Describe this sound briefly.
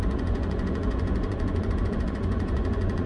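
Liebherr LTM 1250-5.1 mobile crane's diesel engine running steadily, a deep, even drone heard from inside the crane cab while the crane holds its load.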